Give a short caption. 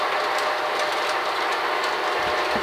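Several O-gauge model trains running on a layout: a steady whir of electric motors and the rumble of metal wheels on the track.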